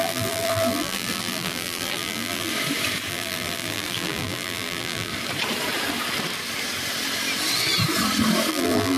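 A vehicle running along a road, heard as a steady rushing noise. Near the end a pitched engine-like note rises and falls.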